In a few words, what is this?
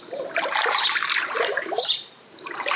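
water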